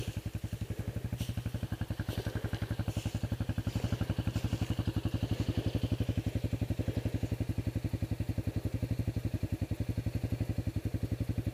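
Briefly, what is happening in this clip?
Vehicle engine running steadily at a constant speed.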